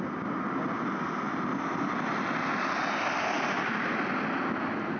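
Jet aircraft engine noise, a steady rushing roar that swells and turns hissier about two to three seconds in, then eases.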